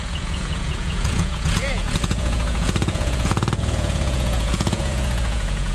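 Truck engine running through a newly fitted split exhaust manifold. It is a low, rapidly pulsing rumble from the exhaust that swells louder about two seconds in, holds for about three seconds, then eases back slightly near the end.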